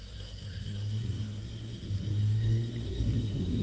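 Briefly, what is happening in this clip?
Electrolux front-loading washing machine ramping up to a high-speed spin: a motor whine rising steadily in pitch over a drum rumble that grows louder. The drive now spins normally again after a burnt part was replaced.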